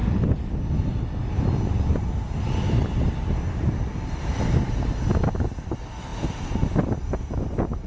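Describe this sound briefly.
Airbus A320-212's two CFM56-5A turbofan engines at takeoff power as the airliner climbs away: a steady low jet roar with irregular crackle running through it.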